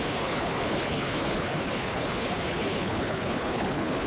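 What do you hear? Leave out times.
Ballistic missile's rocket engine at launch: a dense, steady rushing noise that starts abruptly at ignition and holds as the missile lifts off and climbs, fading slightly.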